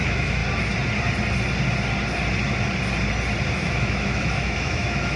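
Automatic tunnel car wash at work: a tall rotating brush scrubbing a car under water spray, a steady low rumble with a constant hiss over it.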